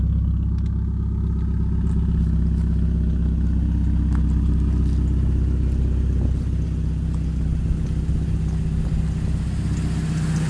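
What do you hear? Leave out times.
A 1997 Neon's 2.0-litre DOHC 16-valve four-cylinder idling steadily, heard through its exhaust at the tailpipe.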